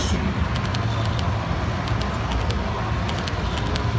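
Garden-railway model passenger cars rolling past on a curve: a steady low rumble with quick, irregular clicks of the wheels running over the track.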